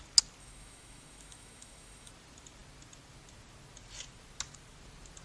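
Clicks from working a computer's mouse and keyboard: one sharp click about half a second in, then a few faint ticks and clicks over low room hiss.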